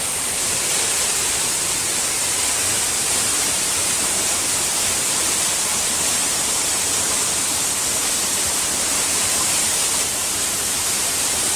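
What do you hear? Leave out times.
Steady rush of a waterfall pouring into a rocky plunge pool.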